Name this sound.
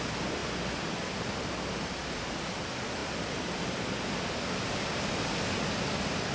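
sea waves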